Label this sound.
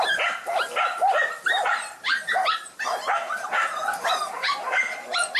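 puppy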